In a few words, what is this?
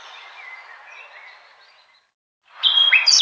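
bird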